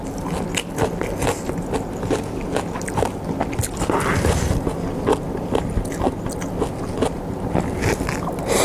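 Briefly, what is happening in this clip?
Close-miked mouth sounds of eating spicy Thai papaya salad with fresh vegetables: steady chewing with many short crunchy clicks.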